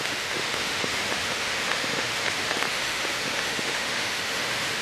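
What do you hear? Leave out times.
Steady hiss with a few faint scattered clicks: the background noise of a silent archive film transfer, with no sound from the scene itself.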